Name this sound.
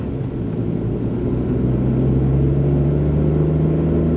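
car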